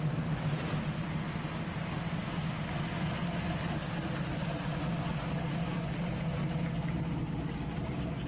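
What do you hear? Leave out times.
Classic muscle cars and hot rods driving past at low speed, their V8 exhausts running steadily.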